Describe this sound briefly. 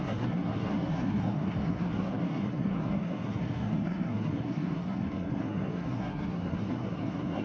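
Jet engines of an Air Seoul airliner at takeoff power, heard as continuous loud jet noise.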